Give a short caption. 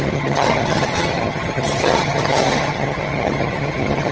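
Apples being hand-wrapped in plastic cling film at a stainless steel film dispenser.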